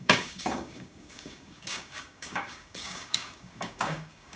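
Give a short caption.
Irregular clicks and knocks of hard plastic and metal parts being handled and set down on a tabletop, as a disassembled power tool is fitted back into its opened plastic housing.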